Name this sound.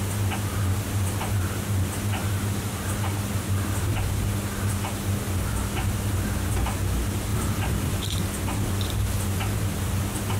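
clock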